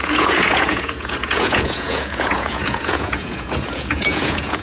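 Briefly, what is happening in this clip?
Steel hydraulic floor jack scraped and shoved across gravel into place under the car.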